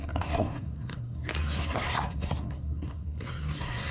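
Pages of a picture book being turned and handled: scattered crinkles and rustles of paper, with a sharp tap near the end.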